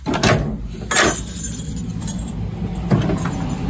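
Handling noise from a phone camera being carried and moved: two brief rattling knocks in the first second or so, then a steady low hum.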